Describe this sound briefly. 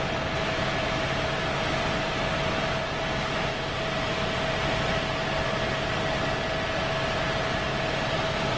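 Steady in-flight cabin noise of a tour helicopter: engine and rotor running, with a faint steady whine over the noise.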